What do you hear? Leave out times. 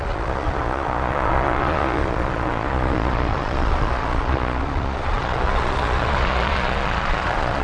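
Steady road and traffic noise from a car driving in city traffic.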